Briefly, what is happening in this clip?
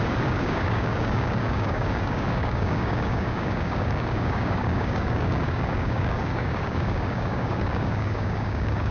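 Engine of a TopFlite Cessna Skylane RC model aircraft droning in flight, mixed with steady wind rush on its onboard camera.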